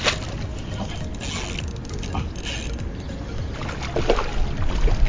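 Wind rumbling on the action camera's microphone, with scattered clicks and rustles from a spinning reel being cranked and handled; the rumble grows louder near the end.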